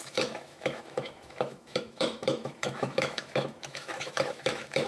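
Metal spoon stirring and clinking against a glass mixing bowl, working a thick, stiffening paste of baking soda, washing soda and vinegar. There are short sharp clinks, about three a second, starting under half a second in.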